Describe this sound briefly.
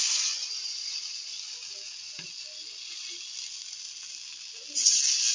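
Besan-battered potato pieces sizzling in hot oil on a flat tawa.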